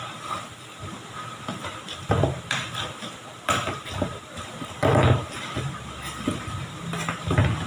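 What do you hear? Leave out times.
Potato masher mashing ripe bananas in a metal pan: irregular knocks and clicks of the masher's metal blade against the pan.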